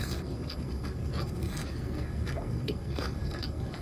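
Close-miked chewing of a mouthful of food: a run of small wet clicks and light crunches from the mouth.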